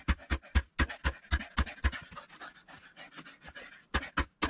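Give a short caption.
Sand point well pipe being pounded into the ground.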